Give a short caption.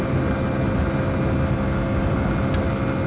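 Hero Splendor Plus BS6's single-cylinder four-stroke engine held flat out at a steady high pitch during a top-speed run of about 90 km/h with a pillion aboard, under heavy wind rush on the microphone.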